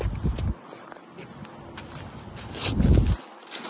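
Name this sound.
footsteps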